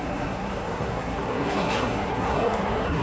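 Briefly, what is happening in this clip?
Interior running noise of a JR 209 series 3100 subseries electric train, the GTO-VVVF car with MT68 traction motors, travelling between stations: a steady rumble of wheels on rail and motors.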